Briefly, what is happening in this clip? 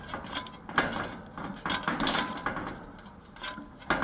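Condenser fan blade's metal hub knocking and clicking on the motor shaft as it is twisted and rocked by hand to free it from the shaft after penetrating lube was sprayed on. The irregular clatter goes on throughout.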